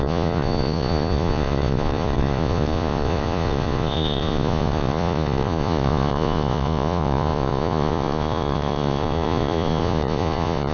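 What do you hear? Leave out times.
Indian Railways passenger coaches rolling past on the track: a steady rumble and rattle of wheels on the rails, with a few brief, faint wheel squeals.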